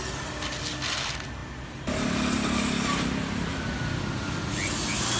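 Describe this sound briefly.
Cordless drill driving screws to fix a banner to its steel frame.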